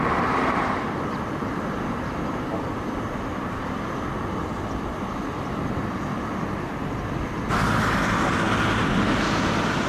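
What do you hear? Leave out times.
Shinkansen trains, the E956 ALFA-X test train and an E3 series set, running along the tracks with steady wheel-on-rail noise.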